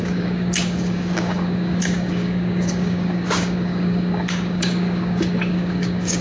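Boiled crawfish being peeled and picked apart by hand: short, scattered clicks and crackles of shell with soft wet squishes, over a steady low hum.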